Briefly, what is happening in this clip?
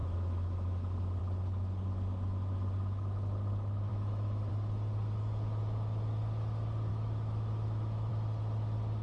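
Cessna 182's piston engine and propeller droning steadily, heard from inside the cabin during the landing approach.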